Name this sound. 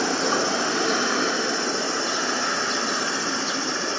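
jet airliner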